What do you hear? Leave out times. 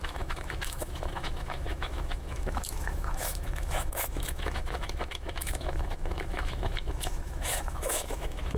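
Close-miked biting and chewing of crisp pastry tarts: many sharp crunches and crackles of the shell, with wet mouth sounds, over a low steady hum.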